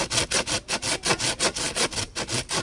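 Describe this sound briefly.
Hand saw cutting wood with rapid, even back-and-forth strokes.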